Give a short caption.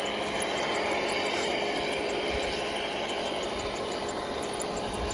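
Traxxas TRX6 RC crawler's electric motor and drivetrain whining steadily at crawling speed, the pitch creeping up slowly as the throttle changes, with a few low knocks as it bumps over the ground.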